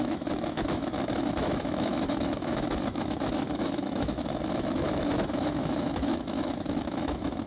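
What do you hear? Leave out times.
Pirotecnica San Severo aerial firework shells going off in a dense barrage, bursts following so closely that they merge into a continuous rumble with crackle.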